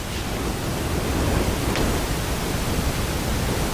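Steady background hiss with a single faint click about two seconds in.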